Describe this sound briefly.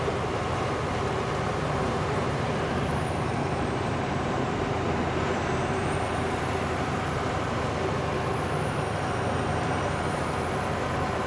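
Steady drone of a loaded semi-truck's diesel engine and tyre noise while driving at road speed, heard from inside the cab.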